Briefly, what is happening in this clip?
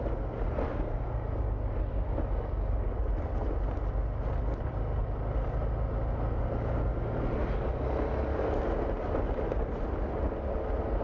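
Honda Vario 160 single-cylinder scooter riding at a steady speed, its engine hum mixed with a loud, steady rumble of wind on the camera microphone, with a few brief knocks from the rough road surface.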